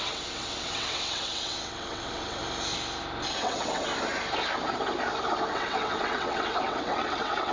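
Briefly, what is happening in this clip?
Hypertherm plasma torch on a CNC table cutting steel plate: a loud, steady hissing rush of the plasma arc and its air.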